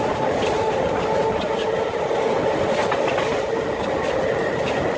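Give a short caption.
SuperVia Série 400 electric multiple-unit train running along the line, with the rumble of wheels on rail and a steady whine that climbs slowly in pitch as it gathers speed.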